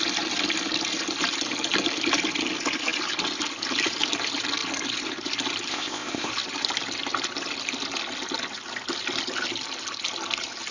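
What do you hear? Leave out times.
Water running steadily into a tapered tank, filling it and raising the level under a float.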